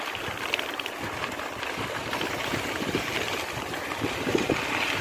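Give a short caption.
Wind buffeting the microphone of a moving bicycle, with tyres rolling over a sandy dirt trail and the bike jolting and rattling over rough ground.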